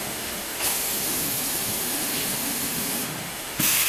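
Large-power ultrasonic welding machine running with a steady, high hiss. The hiss steps louder about half a second in and again near the end.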